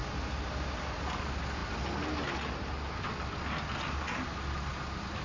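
Heavy construction machinery running with a steady low rumble, with scattered short metallic clanks and knocks.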